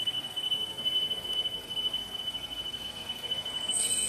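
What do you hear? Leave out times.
Wheels of passenger coaches squealing as the train rounds a curve through the points while pulling away: one steady high squeal over a rumble that slowly fades as the train recedes.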